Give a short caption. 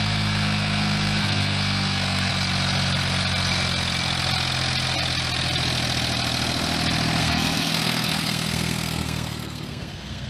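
Diesel farm tractor engines running steadily on a forest track.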